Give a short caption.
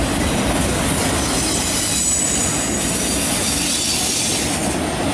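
Freight train of autorack cars rolling past on a curve: a steady rumble of wheels on rail, with thin, high-pitched wheel squeal from the wheels rounding the curve that comes and goes.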